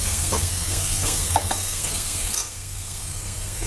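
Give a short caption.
A steel ladle stirring and scraping in a pressure cooker as cooked kidney beans are tipped into spiced masala sizzling in oil, with the ladle clinking against the pot now and then.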